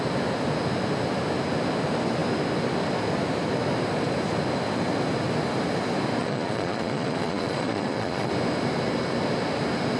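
Steady industrial din of a car assembly plant: a constant, even rush of machinery and air noise with a faint high whine above it.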